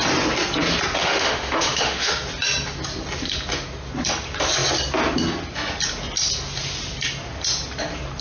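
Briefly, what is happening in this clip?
Close-up eating sounds: chopsticks clicking against a ceramic bowl in a run of sharp, irregular clicks, with fried rice noodles being slurped and chewed.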